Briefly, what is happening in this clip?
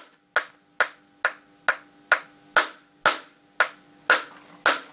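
High-voltage capacitor discharges sparking through an electrode in a cup of water (Yutkin electrohydraulic effect).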